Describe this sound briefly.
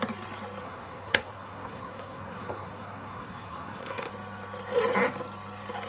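An electric kitchen machine's motor making fruit and vegetable juice, running with a steady hum. Scattered short knocks and clatters come as produce is fed in and moved around.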